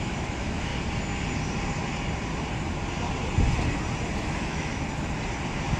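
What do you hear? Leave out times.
Steady drone of jet aircraft noise on an airport apron, with a hissing whine that swells and fades at times. A few brief low thumps break through.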